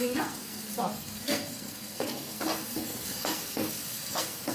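Small prawns with onions and spices sizzling in hot oil in a metal kadai on high flame, stirred with a metal spoon that scrapes and knocks against the pan about twice a second.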